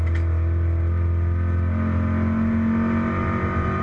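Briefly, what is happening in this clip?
Racing car's engine heard from inside the cockpit at full race pace, its pitch repeatedly climbing and dropping back through gear changes and braking, over a loud steady low drone of road and cabin noise.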